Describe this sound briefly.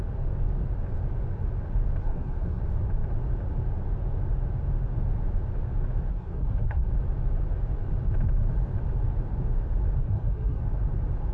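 Road noise heard inside a moving car on a wet road: a steady low rumble of engine and tyres with a hiss from the wet pavement, and a few faint knocks from the windshield wipers.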